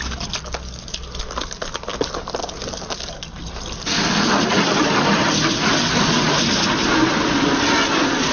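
Gear clattering and knocking, then about three and a half seconds in water starts gushing steadily into a bucket, filling it.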